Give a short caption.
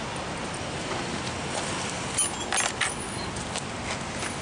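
Steady hum of road traffic.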